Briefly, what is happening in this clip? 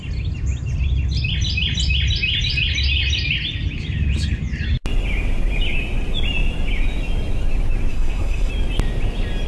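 Songbirds singing in a dawn chorus, many overlapping chirps and trills.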